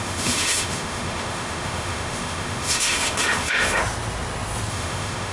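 Pages of a hardcover book being turned: a short papery rustle ending in a sharp flick about three seconds in.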